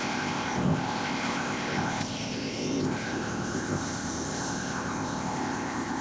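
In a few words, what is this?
snowblower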